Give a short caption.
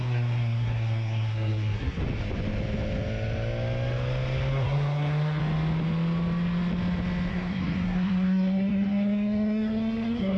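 Motorcycle engine under way. Its revs slide slowly up and down.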